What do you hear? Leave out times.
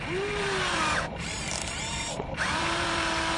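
Electric motors of a radio-controlled model excavator whining as the arm and bucket dig and lift.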